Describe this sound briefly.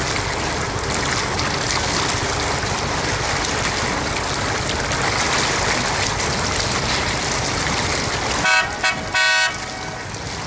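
Steady engine rumble with water and wind noise from the small boat the recording is made on, cruising across the harbour.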